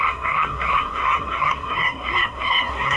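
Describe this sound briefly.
A flock of gulls calling.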